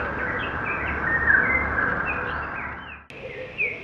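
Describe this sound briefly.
A morning chorus of many wild birds chirping and calling over one another in quick, short rising and falling notes.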